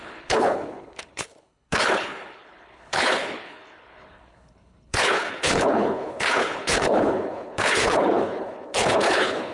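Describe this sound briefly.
Smith & Wesson M&P 2.0 pistol firing in an indoor range, each shot ringing off the walls.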